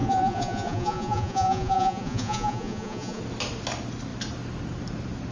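Cordless phone keypad tones as a number is dialled: about seven short two-tone beeps, a few per second. About two and a half seconds in comes one short low steady tone, then a few faint clicks, all heard through a television's speaker.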